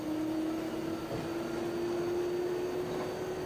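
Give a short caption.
Seattle Monorail train running along its elevated concrete guideway, heard from inside the front of the car: a steady running rumble.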